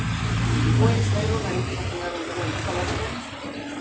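A motor vehicle passing on the street: a low engine rumble that is loudest about a second in and then fades, over faint background voices.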